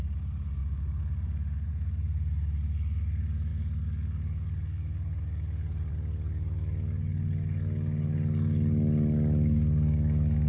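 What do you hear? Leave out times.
A vintage Stinson Reliant light aircraft's engine and propeller running steadily as it moves along a dirt airstrip.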